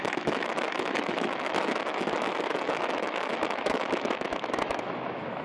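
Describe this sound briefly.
Fireworks display: a dense, continuous barrage of pops and crackles from many shells bursting at once.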